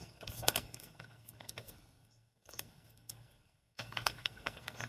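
Scattered light clicks and taps of small hard objects, typical of things being poured or dropped into a bowl by hand, going quiet for a couple of seconds in the middle.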